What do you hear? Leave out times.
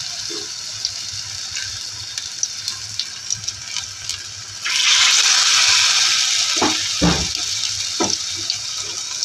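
Battered pointed gourd slices frying in hot oil.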